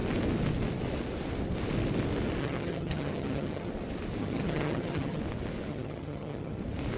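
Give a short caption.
Wind buffeting the microphone of a goggle-strap-mounted action camera on a fast ski descent, with the scrape and hiss of ski edges on packed snow swelling again and again as the skier turns.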